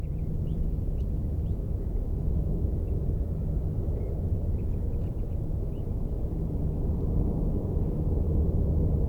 Low Plane, Malvern, Worcestershire, UK - Low Plane 2am
At 2am a large low flying aircraft approaches from Bredon Hill to the east and is instantly silenced as it crosses the line of the Malvern Hills. This is an unattended overnight recording. Recorded on a MixPre 6 II with 2x Sennheiser MKH 8020s.